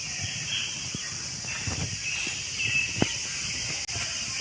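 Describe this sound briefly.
Outdoor farm ambience.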